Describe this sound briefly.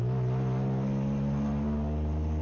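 Suzuki Khyber's 1.0-litre three-cylinder engine through a freshly fitted straight-pipe exhaust, heard from inside the car as it accelerates.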